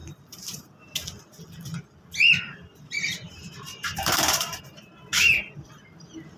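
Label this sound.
cockatiel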